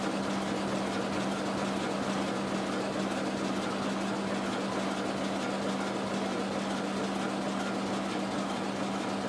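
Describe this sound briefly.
Locomotive running at a standstill.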